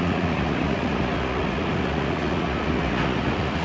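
Steady low hum and hiss of an air conditioner running, unchanging throughout.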